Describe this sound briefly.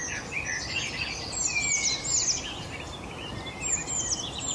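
Many small birds chirping and twittering in a busy chorus of short, quick notes, over a steady background hiss.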